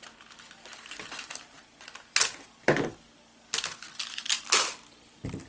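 Crinkling of a plastic blister pack of aluminium craft wire and a few sharp clicks from about halfway through, as a short length of wire is pulled out and snipped off with wire cutters.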